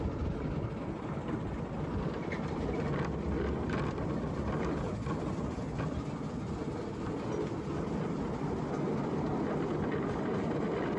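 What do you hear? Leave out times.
Ride-on miniature railway train running along the track, a steady rumble of wheels and cars on the rails with occasional sharp clicks.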